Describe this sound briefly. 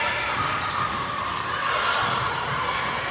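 Indoor volleyball rally echoing in a large gym: players calling out and the ball being struck.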